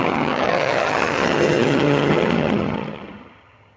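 Steady jet engine noise of two CF-18 Hornet fighter jets flying overhead, fading away to silence in the last second or so.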